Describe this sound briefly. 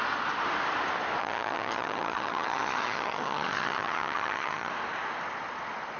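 Passing road traffic.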